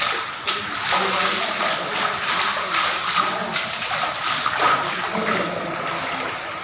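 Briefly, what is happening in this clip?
Rainwater running and splashing across a flooded floor, a continuous wash of water noise.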